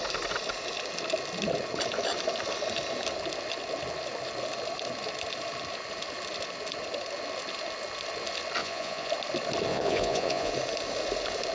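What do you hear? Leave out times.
Underwater sound of a scuba diver's regulator.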